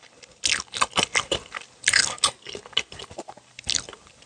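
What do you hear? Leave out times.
Close-miked eating of instant ramen noodles.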